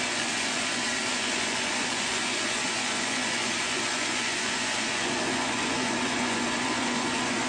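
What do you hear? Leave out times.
Sawmill band saw running and sawing timber as boards are fed past the blade: a steady, loud mechanical whine and hiss over a low hum.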